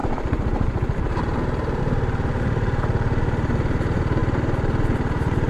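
TVS Apache RR 310's single-cylinder engine running at steady, low revs as the motorcycle is ridden along a rough dirt trail.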